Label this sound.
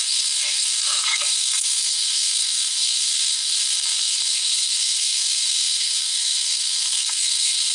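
hiss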